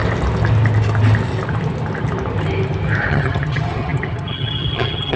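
Potato curry simmering faintly in a steel pot on a gas burner, a low steady bubbling. A single sharp click sounds near the end.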